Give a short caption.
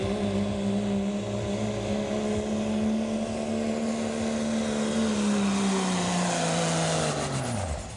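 Cummins-powered diesel pickup pulling a sled at full throttle.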